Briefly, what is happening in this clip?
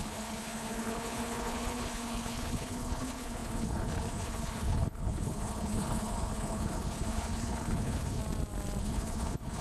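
Quadcopter's electric motors and propellers whining close to the onboard camera. The pitch holds steady for long stretches and wavers up and down a few times as the throttle changes, over a low rumble on the microphone.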